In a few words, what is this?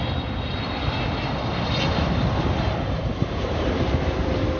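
jet airliner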